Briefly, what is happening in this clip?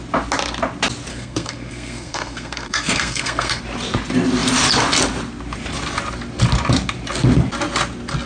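Screwdriver and loose screws clicking and tapping against the steel amplifier chassis and transformer frame as the transformer's mounting screws are loosened and turned out.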